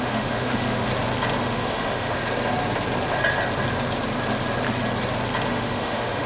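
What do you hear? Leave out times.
Steady running of old line-shaft-driven machine shop machinery, a continuous mechanical rumble and clatter of overhead belts and machines.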